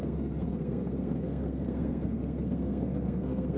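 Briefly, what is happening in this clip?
Airbus A319 cabin noise in the climb after takeoff: the engines and the airflow over the fuselage make a steady low rumble, heard from a window seat over the wing.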